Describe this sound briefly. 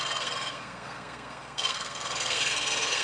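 Shopsmith spinning an abrasive sanding disc while a steel lathe gouge is ground against it in a sharpening guide.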